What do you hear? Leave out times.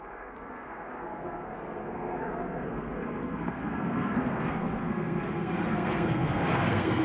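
Boeing 787 Dreamliner's twin turbofan engines at takeoff thrust as the jet climbs out, a steady roar growing louder as it nears.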